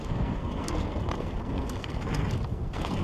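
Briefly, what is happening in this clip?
A mountain bike riding fast down a dirt trail: tyres rumbling over the ground with wind buffeting the microphone, and the bike rattling and knocking on the bumps.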